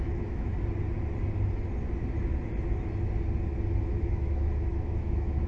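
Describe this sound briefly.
KTX high-speed train running at speed.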